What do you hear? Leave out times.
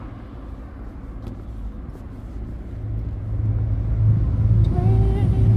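A car passes close by.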